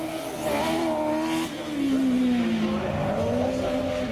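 OMS 200M single-seater racing car's engine running hard at speed, its pitch holding, then falling away about two seconds in, dipping and rising again near the end as the driver works the throttle and gears.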